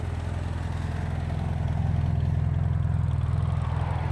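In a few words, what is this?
motorcycle engine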